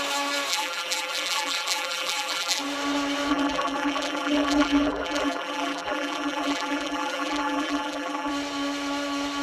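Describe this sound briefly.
A drill press turns a 4-inch carbide-tooth hole saw cutting through quarter-inch steel plate.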